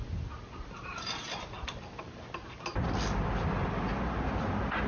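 Ratchet wrench clicking in short runs while bolts on a pit bike engine's cylinder head are tightened. About three seconds in, a steady low hum comes in behind it, and a single sharp click comes near the end.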